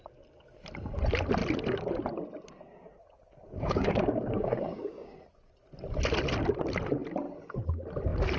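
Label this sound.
scuba bubbles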